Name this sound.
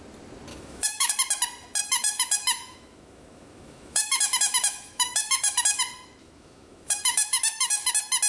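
squeaky toy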